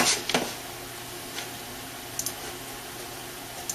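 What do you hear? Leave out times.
Steady hum of a running Dell OptiPlex 390 desktop's fans, whose replacement power supply runs without squealing.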